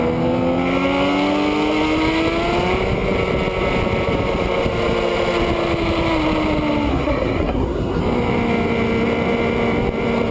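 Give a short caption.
Inline-four sportbike engine heard onboard at track speed, with wind rush.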